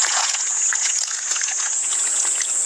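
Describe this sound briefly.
Water splashing and sloshing as a hand stirs and lifts live ayu in a water-filled mesh landing net.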